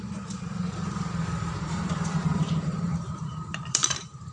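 A steady low motor hum that swells and then fades, with a single sharp metallic click about four seconds in as a screw comes free of the amplifier's steel panel.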